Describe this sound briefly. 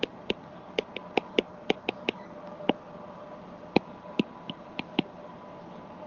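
A stylus tapping and clicking on a tablet's glass screen during handwriting.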